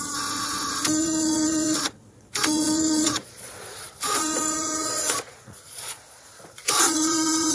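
Electrical buzz from the BAW truck's starting system, sounding four times in separate bursts of about a second each as the key is turned, the last the longest. The owner says such a sound usually means a flat battery.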